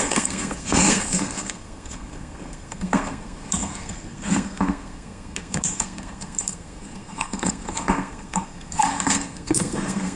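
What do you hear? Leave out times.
Irregular plastic clicks, taps and knocks from hands working the underside of a ThinkPad laptop.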